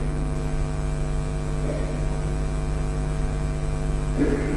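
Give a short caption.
Steady electrical mains hum, with a few faint, brief noises scattered through it.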